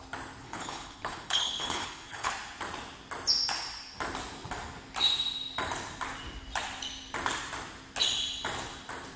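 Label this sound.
table tennis ball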